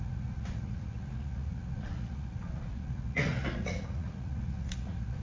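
Steady low background rumble, with a brief cluster of two or three sharp noisy sounds about three and a half seconds in and a single short one near the end.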